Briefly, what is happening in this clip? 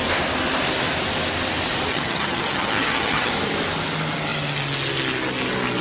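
Propeller airplane in flight.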